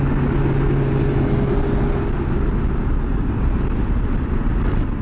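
Steady rush of wind and road noise from a Suzuki V-Strom 1050 V-twin motorcycle at highway speed, with a low hum that fades out about two seconds in.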